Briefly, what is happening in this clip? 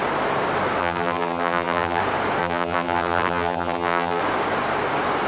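Steady room-noise hiss.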